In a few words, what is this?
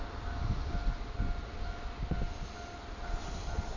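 train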